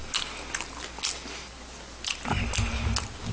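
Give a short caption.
Close-miked chewing and crunching of crispy Korean fried chicken, with bites and mouth sounds.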